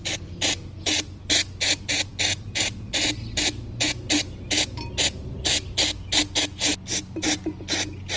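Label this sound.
aerosol spray can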